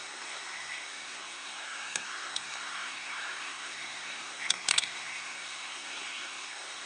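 Rainforest ambience: a steady hiss with scattered short, rising bird chirps, and a few sharp clicks, the loudest cluster about four and a half seconds in.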